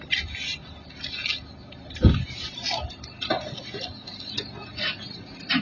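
Irregular light scuffs and crunches of footsteps on dry dirt and gravel, with one heavier thud about two seconds in.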